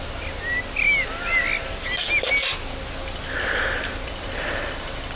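A cat meowing faintly in short calls, and three sharp clicks in quick succession about two seconds in.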